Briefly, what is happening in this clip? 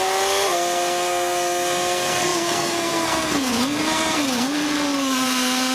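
Sport motorcycle engine heard onboard at track speed, its pitch climbing hard through the gears with short steps at each shift.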